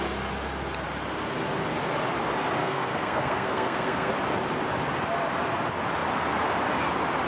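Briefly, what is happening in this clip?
Steady road traffic noise, an even rushing sound with no distinct events.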